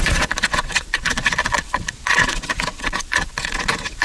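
Light, irregular clicks and scrapes of a hand screwdriver bit turning a small bolt through the metal carriage plate into a nut block, with fingers fiddling at the small parts.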